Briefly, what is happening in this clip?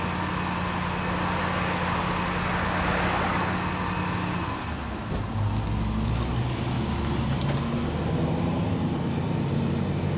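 A Range Rover SUV's engine idling with a steady hum.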